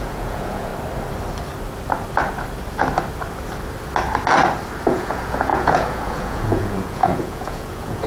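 Irregular clicks, taps and knocks of plastic and metal parts as an electric chainsaw is handled and fitted together during assembly, around its chain, guide bar and plastic side cover. The loudest knock comes about halfway through.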